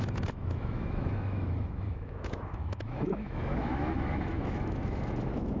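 Kawasaki Ninja 300's parallel-twin engine running on its quiet stock exhaust while riding, under heavy wind rumble on the microphone. About two and a half seconds in, the engine note climbs as it revs.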